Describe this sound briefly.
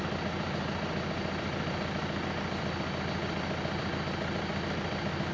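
A level-crossing warning bell ringing without a break while the barriers are down, a sign that the crossing is closed for an approaching train.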